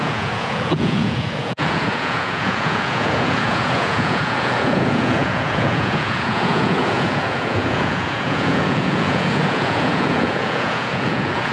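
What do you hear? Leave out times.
Loud rushing and churning of white water streaming past a Leopard 45 sailing catamaran's hull and stern as it sails fast through rough seas, with strong wind buffeting the microphone.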